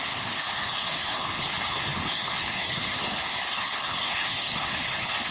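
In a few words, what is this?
aircraft engine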